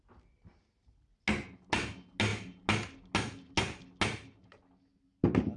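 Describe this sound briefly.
Rubber mallet blows on a bolt driven against the crankshaft end of a Yamaha XS1100 engine, striking to shock the alternator rotor off its tapered seat.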